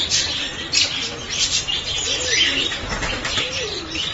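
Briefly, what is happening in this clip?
Fancy pigeons cooing over and over, low rising-and-falling coos, against the dense high chirping of many small aviary birds.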